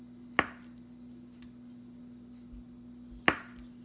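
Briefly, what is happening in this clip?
Kitchen knife slicing through a block of firm tofu and knocking against a bamboo cutting board.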